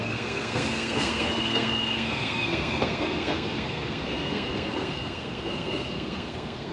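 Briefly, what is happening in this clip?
R160A-1 subway train pulling out of the station.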